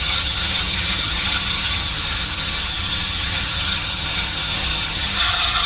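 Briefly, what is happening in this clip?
Spring-driven clockwork motor of a wind-up tin Robot Lilliput toy whirring steadily as it runs.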